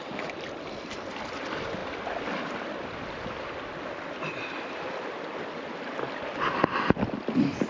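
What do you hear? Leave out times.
People wading through a knee-deep mountain stream: legs splashing through the current at each step over the steady rush of flowing water. The splashes come irregularly.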